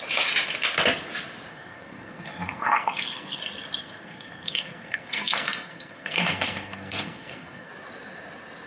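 Plastic water bottle handled, with clicks and crinkles, then water poured from it into a glass tumbler, followed by a few knocks and clicks as the bottle and glass are handled again.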